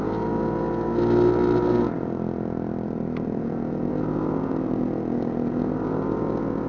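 Yamaha NMAX scooter engine, bored up to 63 mm, running under way while riding, with a louder stretch from about one to two seconds in.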